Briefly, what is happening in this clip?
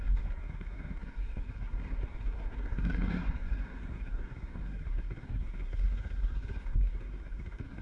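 Dirt bike engine revving up and down as the bike climbs a rocky trail.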